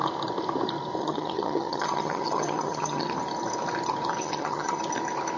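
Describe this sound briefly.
Two Hamilton Beach The Scoop single-serve drip coffee makers brewing at once: coffee trickles and drips into ceramic mugs with many small splashes, over a steady faint tone.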